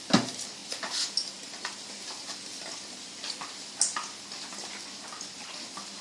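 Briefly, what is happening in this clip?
Wooden geta sandals clacking on paving as people walk: an irregular clip-clop of clicks.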